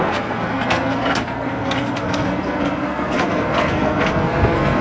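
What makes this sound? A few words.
diesel locomotive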